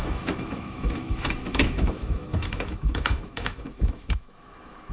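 A quick, irregular run of sharp knocks, each with a heavy low thump, over a faint steady hum. The knocks stop about four and a half seconds in, leaving the hum.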